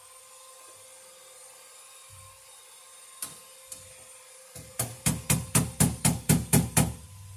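A hand tool knocking on the steel breaker panel box, seating a Romex cable connector in the panel's knockout: two single taps, then a quick run of about nine heavy knocks, roughly four a second.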